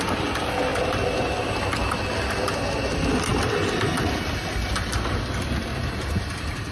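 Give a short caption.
Heljan 009-scale Lyn model locomotive running on the layout with its coaches.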